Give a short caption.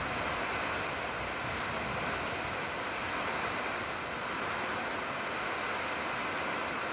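Heavy summer downpour: a steady, dense hiss of rain pouring down.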